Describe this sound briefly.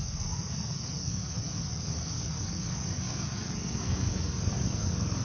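Steady outdoor ambience.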